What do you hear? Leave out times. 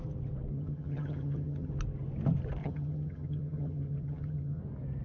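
Steady low hum of a boat motor running.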